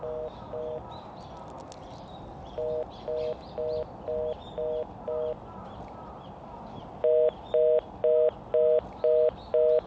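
Telephone busy tone: a two-note beep repeating about twice a second, in three runs of about six beeps each, the last run the loudest.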